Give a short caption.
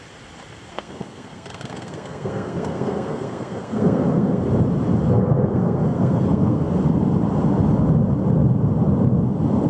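Rolling thunder over steady rain.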